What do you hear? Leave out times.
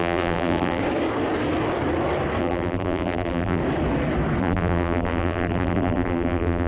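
Two Mitsubishi F-2 fighters' single-engine F110 turbofans roaring steadily as the pair climb away together after a formation takeoff. The sound is a loud, even rumble that does not fade.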